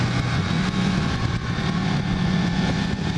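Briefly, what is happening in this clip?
Ducati 1299 Panigale S's Superquadro V-twin running hard at track speed, heard from on board over a steady rush of noise. The engine note shifts up and down in steps.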